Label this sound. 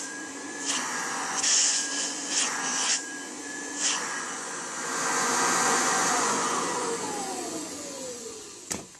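vacuum cleaner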